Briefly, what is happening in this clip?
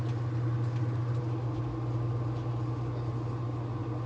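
A steady low mechanical hum, like a motor or fan running.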